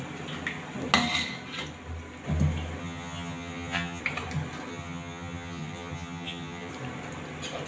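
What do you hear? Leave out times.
Bread pakoras deep-frying in mustard oil, a steady sizzle.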